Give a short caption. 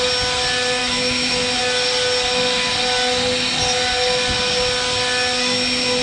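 CNC router spindle whining steadily at speed as its bit routs a groove along a wooden door panel, the high steady tone over a continuous rasp of wood being cut.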